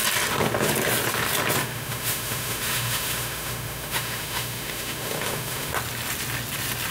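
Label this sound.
soap foam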